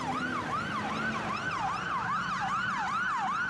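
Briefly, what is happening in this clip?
Fire engine siren over truck engine noise.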